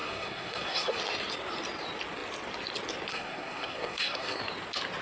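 Close-up chewing and mouth sounds of a person eating rice and pork, with scattered short clicks; the two sharpest come about four and five seconds in.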